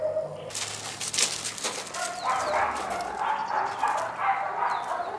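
Several dogs barking and yelping over a rough scuffling noise that starts about half a second in.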